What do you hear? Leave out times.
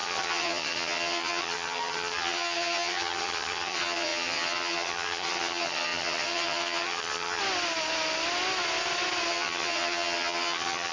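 FPV racing quadcopter's electric motors and propellers whining, the pitch rising and falling constantly with the throttle, heard through the onboard camera's microphone.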